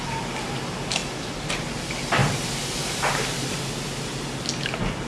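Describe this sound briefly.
Close-up chewing of food.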